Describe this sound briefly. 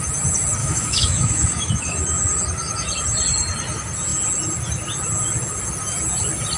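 Open-field ambience: insects trilling steadily at a high pitch, with scattered short bird chirps, over a steady low rumble.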